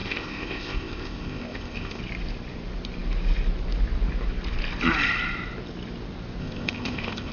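Kayak paddling in shallow spring water: faint paddle strokes and water moving around the hull, with a low rumble underneath and one louder splash a little past halfway.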